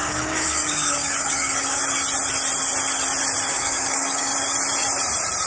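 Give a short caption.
Angle grinder cutting into aerated concrete block, giving a steady, loud motor whine over a harsh grinding hiss.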